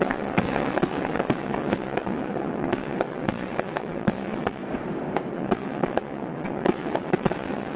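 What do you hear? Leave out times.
Fireworks display: aerial shells bursting one after another, a steady run of sharp bangs and crackles over a continuous rumble.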